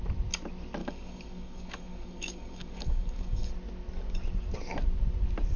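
Metal spoon scooping and scraping the flesh of a hollowed-out watermelon half, with scattered clicks of the spoon, and wet chewing close to the microphone, over a steady low hum.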